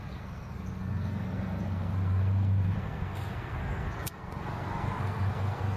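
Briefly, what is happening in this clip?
Scania 143-420 truck's 14-litre V8 engine, on a straight pipe, rumbling as it pulls away out of sight.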